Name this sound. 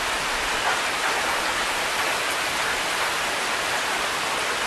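rain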